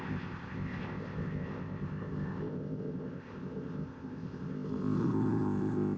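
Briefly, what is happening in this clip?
Airbus A320-family jet airliner on final approach with its gear down, its engines running at approach power.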